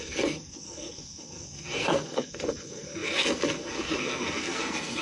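A radio-controlled scale crawler truck (RC4WD C2X) working over rock: its tires and chassis give a few sharp knocks and scrapes against the stone, the loudest about two seconds in, over a steady high hiss.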